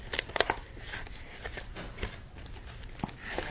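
Clear plastic packaging of a stamp set and craft papers crinkling and rustling as they are handled and pushed back into an envelope pocket, with scattered light crackles and taps.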